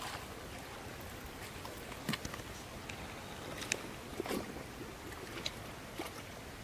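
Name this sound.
water splashing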